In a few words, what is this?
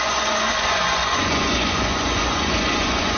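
band saw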